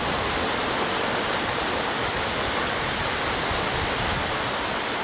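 A steady, even rushing noise that does not change, like surf or moving water, with no rhythm or breaks.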